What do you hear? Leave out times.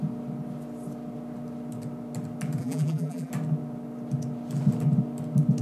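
Typing on a computer keyboard: irregular runs of key clicks, with a steady low hum underneath.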